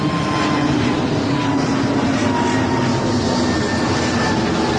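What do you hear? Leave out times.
Airbus A320-family jet airliner climbing away after takeoff: steady jet engine noise with thin whining tones that slowly fall in pitch as it recedes.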